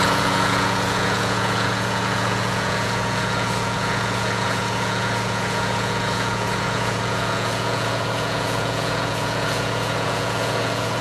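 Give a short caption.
Pool-pump electric motor (Westinghouse 1/3 hp, 3450 rpm) running steadily, belt-driving a Roots blower: a constant hum with a whir.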